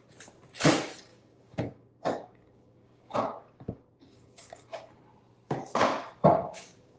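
Cardboard shipping box being cut open and handled: a run of short scraping and rustling sounds as the tape is slit and the boxed HomePod mini is slid out of the cardboard, the loudest at the very start and again near the end.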